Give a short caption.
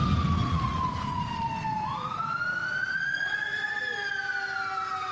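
Fire truck siren on a slow wail.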